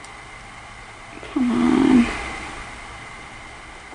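A woman's short, low hum, falling slightly in pitch, about one and a half seconds in; otherwise faint room hiss.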